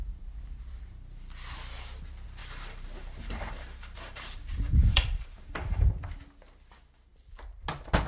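Footsteps and movement in a small room: two heavy thumps about four and a half and five and a half seconds in, then two sharp clicks close together near the end.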